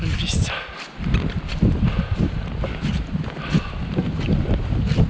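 A person walking slowly through deep snow: footsteps and breathing about every second and a half, over wind rumbling on the microphone.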